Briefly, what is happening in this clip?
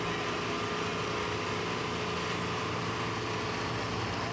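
Two diesel tractors, a Mahindra 575 and a Farmtrac, running hard at high throttle as they pull against each other in a tug of war. The loud engine note holds steady.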